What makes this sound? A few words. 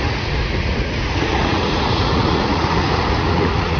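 waves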